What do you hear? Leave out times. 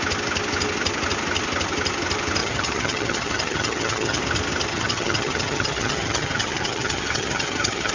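Ghazi tractor's diesel engine running steadily at idle, with a rapid, even knocking beat.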